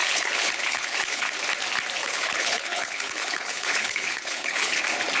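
Audience applause: many people clapping steadily, a dense patter of claps.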